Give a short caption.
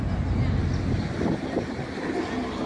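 Outdoor city ambience: indistinct chatter of passers-by over a steady rumble of traffic.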